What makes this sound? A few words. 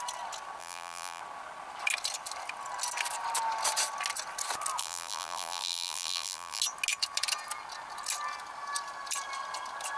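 hand tools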